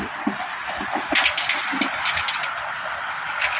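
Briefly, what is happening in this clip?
Steady rush of water pouring over a small stepped weir into a stream.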